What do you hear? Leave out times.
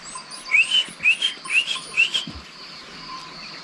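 Small songbirds chirping and singing.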